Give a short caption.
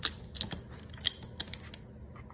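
Small scissors snipping through packing tape, with paper and cardboard backing rustling and tearing in short irregular bursts and scattered clicks.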